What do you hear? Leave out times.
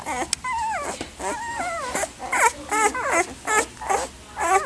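A litter of young puppies whimpering and squeaking.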